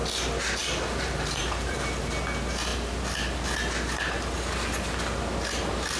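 Carving knife paring thin shavings from a walnut handle: a series of short, crisp slicing strokes, faint, coming faster and closer together near the end.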